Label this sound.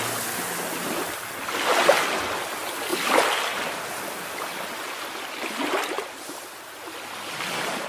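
ocean waves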